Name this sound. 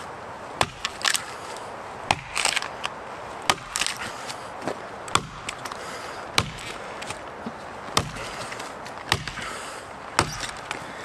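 axe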